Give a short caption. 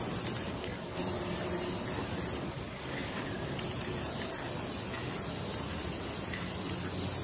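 Aerosol spray paint can spraying in repeated bursts, some brief and some longer.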